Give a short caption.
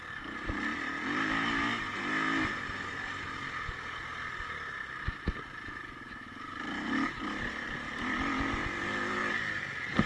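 Husqvarna FE 250's single-cylinder four-stroke engine running as the bike is ridden over dirt, its revs rising and falling with the throttle.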